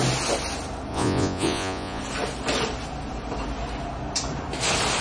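A few scattered short knocks and rustles from someone leaning over and rummaging for a plastic shopping bag.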